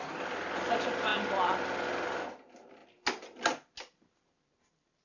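Electric sewing machine running in one steady burst of nearly three seconds, then stopping. Three sharp clicks follow about a second later.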